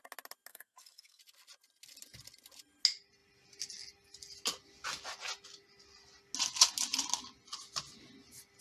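Fine sand and small rusty screws emptied from a plastic tumbler drum onto a workbench, then a hand spreading and raking through the sand: scattered small clicks and gritty scraping, busiest about six to seven seconds in.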